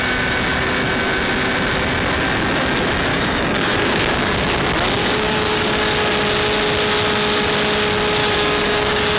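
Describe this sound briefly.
Electric motor and propeller of a Hawk Sky RC plane, carried on board, running with a steady whine under heavy wind rush on the microphone.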